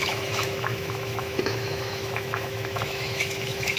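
Turmeric coconut-milk sauce simmering in a frying pan, with soft bubbling and scattered small pops, as thick coconut milk is poured in at the start. A steady faint hum runs underneath.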